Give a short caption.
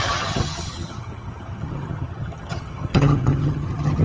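Mack Granite garbage truck with a Heil rear-loader body.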